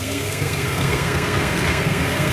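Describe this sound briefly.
Chopped chilies, shallots, garlic and pickled greens sizzling in hot oil as they are stir-fried with a wooden spatula in a stone-coated pan, sautéed until fragrant.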